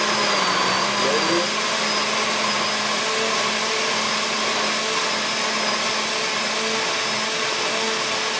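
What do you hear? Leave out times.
Electric blender running steadily, pureeing watermelon rind pieces with ginger and water.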